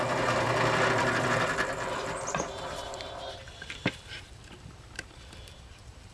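Bench drill press with a 1-inch Forstner bit finishing a countersink cut in pine, then the motor dying away over about three seconds. A few sharp knocks follow as the wood piece is handled.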